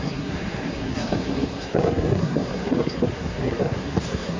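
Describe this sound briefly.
Double-stack intermodal freight train rolling past close by.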